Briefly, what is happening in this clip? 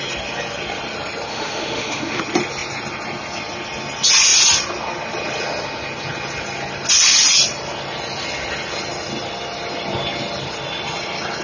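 Bone-and-meat cutting machine being worked, giving three loud bursts of hiss that start and stop sharply.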